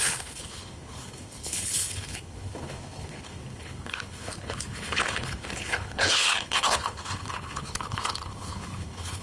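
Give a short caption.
Thin plastic containers of slime add-ins crackling and rustling as they are handled and emptied, in several short crunchy bursts.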